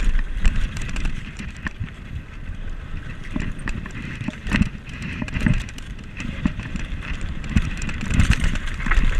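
Commencal Meta SX2 mountain bike descending a dirt trail: knobby tyres rolling and crunching over dirt and gravel, with irregular knocks and rattles from the bike over bumps. Wind buffets the microphone with a low rumble.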